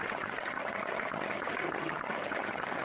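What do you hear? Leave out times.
Audience applauding, many people clapping at once, with single sharp claps standing out of the steady patter.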